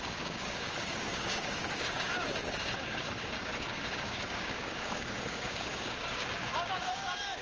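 Steady low rumble of a boat's motor mixed with water and wind noise, with indistinct voices of people on the boats, one calling out near the end.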